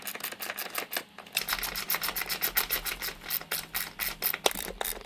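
Hand ratchet clicking rapidly as it turns the T50 Torx bolts of a car seat back into the seat rails, with a short pause about a second in.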